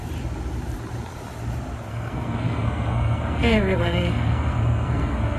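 Steady low outdoor rumble, with a brief voice about three and a half seconds in.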